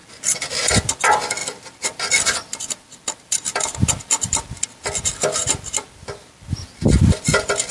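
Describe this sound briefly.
Metal hand tools clicking, tapping and scraping against the injector and rocker parts of a Caterpillar 950F diesel engine: scattered light clicks and rubs, with a few louder knocks.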